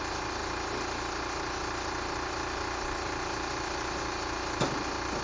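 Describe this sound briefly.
Electric fan running close to the microphone with a steady hum, with a few light clicks and knocks of tools and parts being handled on a wooden workbench.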